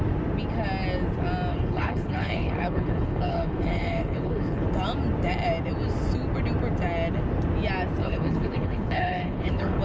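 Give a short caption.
A woman talking inside a car's cabin while it drives, over a steady low rumble of road and engine noise.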